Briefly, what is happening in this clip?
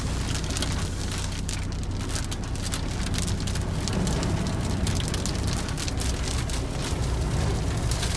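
A dust storm pelting a car, heard from inside the cab: a dense, steady patter of wind-driven grit and drops hitting the windscreen and body over a low rumble of wind.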